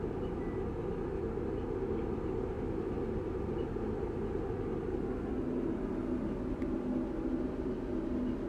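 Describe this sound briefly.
Passenger-cargo ship's diesel engines running steadily underway, heard as a low, even drone on the open deck.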